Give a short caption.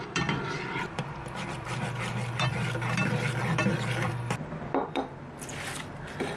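A kitchen knife chopping food finely on a wooden cutting board.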